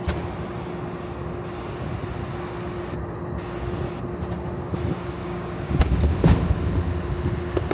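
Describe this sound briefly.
Star mine firework barrage by Nomura Fireworks: aerial shells bursting one after another in quick succession.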